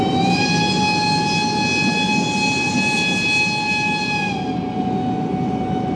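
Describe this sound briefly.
A steam train running steadily on the rails, wheels rumbling and clacking.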